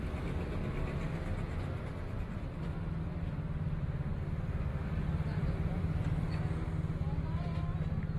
Zhonghua St., Luzhou Dist., New Taipei City - Intersection
Traffic Noise, Traditional temple festivals team, Roadside vendors selling chicken dishes, Binaural recordings, Sony PCM D50 + Soundman OKM II